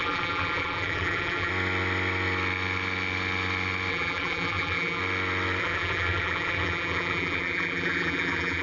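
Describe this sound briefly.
Paramotor engine and propeller running steadily at an even cruise throttle in flight, heard close up from a camera on the pilot's harness.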